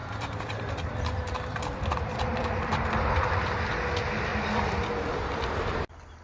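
A ridden mule's hooves clopping and crunching on gravel in a steady rhythm. About six seconds in the sound drops abruptly to a quieter, fainter background.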